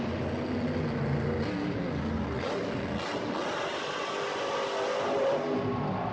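Grave Digger monster truck's supercharged V8 engine revving hard as the truck drives and launches off a dirt jump, its pitch climbing to a peak about five seconds in.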